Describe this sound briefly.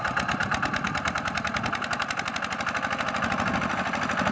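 Single-cylinder diesel engine of a Kubota RT120 walk-behind tractor running hard with a rapid, steady chug while it pulls a loaded rice trailer out of sticky mud.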